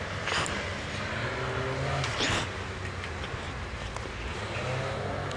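Handling noise of backpack straps and nylon gear close to a helmet-mounted microphone: a few brief brushes that fall in pitch and some small plastic buckle clicks, over a steady low engine hum.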